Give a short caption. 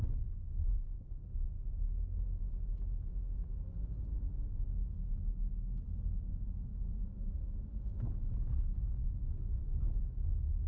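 Car driving, a steady low rumble of tyres and engine heard from inside the cabin.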